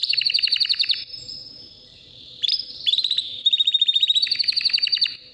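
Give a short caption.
White domestic canary singing.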